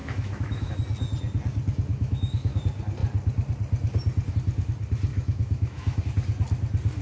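Small underbone motorcycle's single-cylinder engine idling with a steady, rapid low putter.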